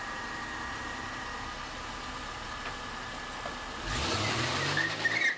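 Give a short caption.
Squeal from the front wheel of a 2006 Mercedes-Benz E350: a steady high-pitched squeal in several tones, heard over the engine running.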